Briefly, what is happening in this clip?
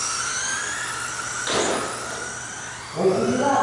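Electric radio-controlled race cars running laps, their motors whining high and rising in pitch as they accelerate.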